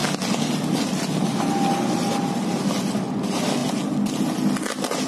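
Thick black plastic bubble wrap crinkling and crackling as it is handled and pulled open by hand, over a steady low hum.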